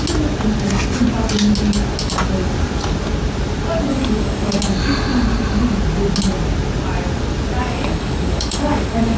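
Scattered sharp clicks of a computer mouse working a software menu and output view, several of them in quick pairs, over faint room hum.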